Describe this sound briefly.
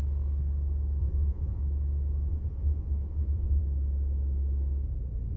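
Beechcraft Bonanza V35's six-cylinder piston engine and propeller running at low power, heard inside the cabin as a steady low drone.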